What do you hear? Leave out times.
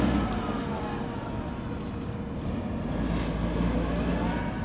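Toyota 8FGU15 LPG forklift engine revving up and down as the truck drives back and forth, with a whine that rises and falls in pitch with each rev.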